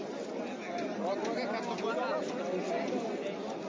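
Background chatter of several people talking at once, with no single voice close to the microphone.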